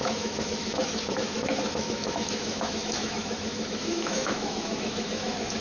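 Chopped garlic sizzling faintly in melted butter in a nonstick pan, with many small irregular crackling pops, while a wooden spatula stirs it.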